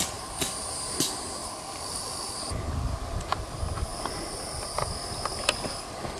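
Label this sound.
cricket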